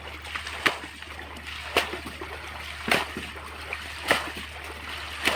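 Muddy ditch water being bailed out by hand with a pot: five even splashes, a little over a second apart.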